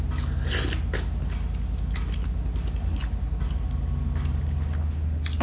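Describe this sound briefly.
A man chewing mouthfuls of cutlassfish stew, with repeated short clicks of chopsticks tapping the clay pot and ceramic bowls, over a steady low hum.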